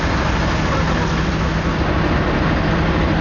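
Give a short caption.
A vehicle engine idling steadily under a constant hiss.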